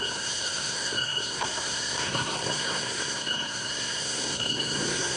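Steady chorus of insects, with a short high chirp repeating about once a second. A few faint clicks sound over it.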